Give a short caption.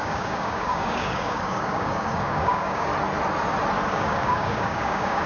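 Street traffic on wet city roads.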